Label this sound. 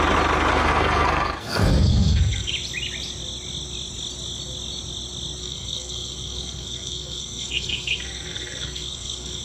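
motor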